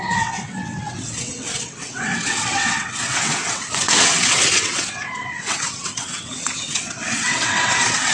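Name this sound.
animal calls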